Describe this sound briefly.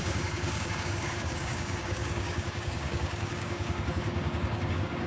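An engine running steadily.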